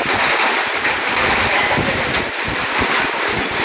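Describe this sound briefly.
Flowing and splashing floodwater, with wind buffeting the microphone in gusty low rumbles.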